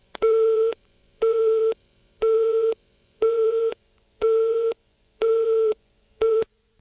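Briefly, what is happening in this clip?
Telephone busy tone left on an answering-machine message after the caller hangs up: a couple of sharp clicks of the line dropping.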